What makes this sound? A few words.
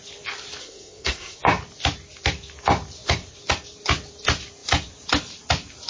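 knife chopping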